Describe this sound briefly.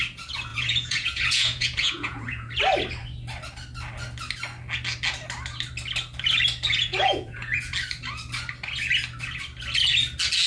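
Budgerigars chattering and warbling without pause, a dense mix of quick clicks, chirps and squawks.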